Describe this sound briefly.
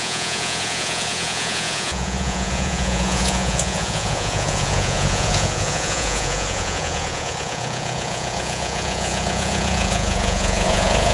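Mitsubishi Pajero 4x4 engine working under load in deep mud, its pitch rising and falling as the throttle is worked, with a higher whine over it in places.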